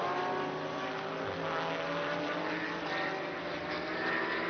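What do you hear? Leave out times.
Several endurance race cars' engines running hard at once, their overlapping notes rising as they accelerate and dropping and climbing again through gear changes.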